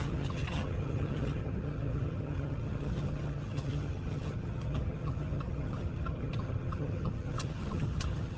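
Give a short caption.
A car driving in city traffic on wet pavement: a steady low engine and road rumble that swells as the car gets moving and eases again as it slows in traffic.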